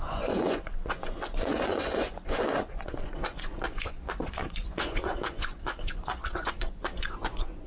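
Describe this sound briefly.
Close-miked eating.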